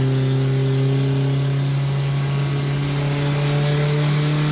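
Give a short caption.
Race car engine running hard at a steady high pitch, heard from inside the stripped, caged cockpit, with the driver briefly easing off the throttle several times.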